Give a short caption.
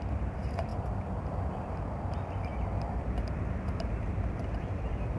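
Steady low rumble of city traffic and outdoor street ambience, with a few faint clicks scattered through.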